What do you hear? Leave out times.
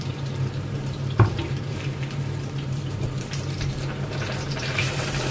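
Meatballs frying in a pan of fat.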